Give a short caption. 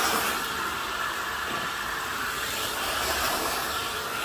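Filter Queen Majestic canister vacuum running with its dusting-brush attachment drawn over a picture frame: a steady rush of air with a whining tone, and scratchy ticks as the bristles catch on the carved frame.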